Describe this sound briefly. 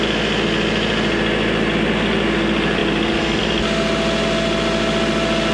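Kubota L4701 tractor's diesel engine running steadily while it moves a crate of split firewood on pallet forks.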